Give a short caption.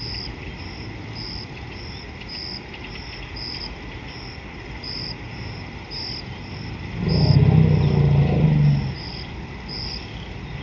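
Insects, cricket-like, chirping in an even rhythm.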